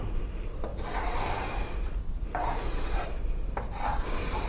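Pencil lead of a drawing compass scratching across paper as the compass is swung round to draw a circle: a dry, continuous rasping scrape with a few short breaks.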